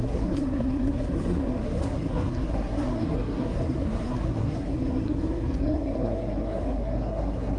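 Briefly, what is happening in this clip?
Karosa Citybus engine heard from inside the bus.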